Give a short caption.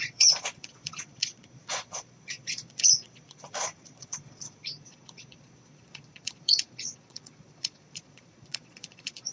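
Small caged parrots pecking and cracking seed, a scatter of light clicks, with a few short, sharp chirps standing out. A faint steady low hum runs underneath.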